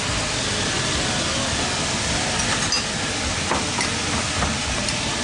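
A metal spoon stirring seasoning into a little water in a ceramic mug, clinking against the sides several times, over a steady hiss.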